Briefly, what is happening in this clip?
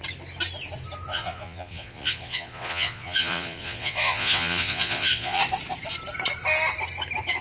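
Chickens clucking and squawking among other poultry calling, with brief bursts of wing flapping.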